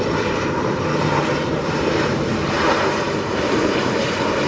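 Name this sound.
turboprop airplane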